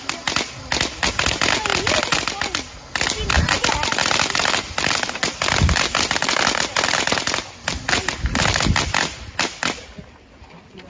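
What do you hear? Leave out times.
A ground fireworks fountain burning.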